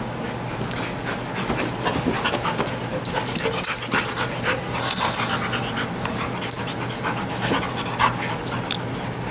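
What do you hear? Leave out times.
A border collie and a Siberian husky puppy play-wrestling: the dogs' breathy vocal sounds mixed with scuffling, and irregular sharp clicks and short loud peaks throughout.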